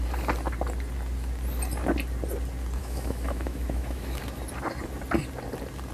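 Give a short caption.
A huge mouthful of Xylitol chewing gum chewed with the lips closed, close to a clip-on microphone: irregular wet smacks and clicks, with a steady low hum underneath.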